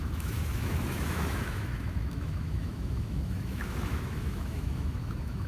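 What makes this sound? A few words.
lake waves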